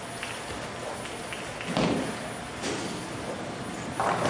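Bowling alley din: a steady rumble of balls rolling on the lanes, with a heavy thud of ball and pins about one and a half seconds in and a sharp crack about a second later.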